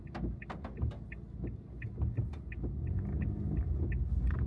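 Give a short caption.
Inside a car's cabin in a downpour.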